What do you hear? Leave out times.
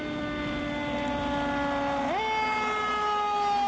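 Fire engine sounding its warning devices as it passes close by.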